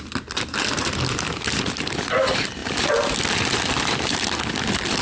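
Packaging crinkling as it is handled, a string of irregular crackles and rustles.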